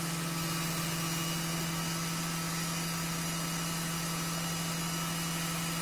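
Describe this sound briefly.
Roban EC-135 scale RC helicopter's rotors and motor spinning steadily at half throttle with the pitch at −3%, a ground spool-up: an even, unchanging hum with a steady whine over it.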